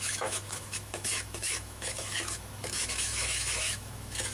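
Wooden spoon stirring dry flour mix in a glass bowl: uneven scraping and rubbing strokes of the spoon through the powder and against the glass.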